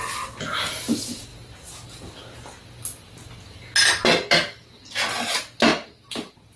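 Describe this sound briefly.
Metal spoon and chopsticks clinking against bowls and plastic food containers during a meal.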